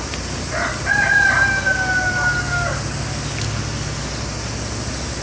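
A rooster crowing once: a broken start, then one long, slightly falling note lasting about two seconds, beginning about half a second in.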